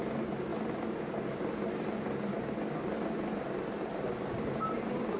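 A steady, unchanging low hum and rumble of background noise.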